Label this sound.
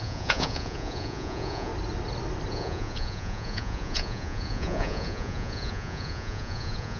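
metal parts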